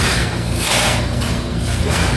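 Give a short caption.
Trowel and shovel scraping through a wet sand-and-cement mortar bed laid for floor tiles.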